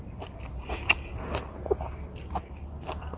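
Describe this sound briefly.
A person chewing food close to the microphone: wet mouth clicks and scattered crunches.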